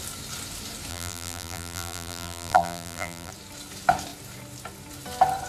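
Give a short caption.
Butter and oil sizzling in a nonstick kadai with the gas just turned off, the sizzle dying down as the pan cools. A spatula scrapes and taps the pan while lifting out paneer cubes, with several sharp clinks.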